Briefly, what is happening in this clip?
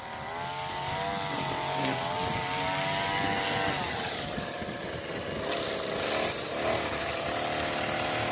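String trimmer running at high speed while cutting grass.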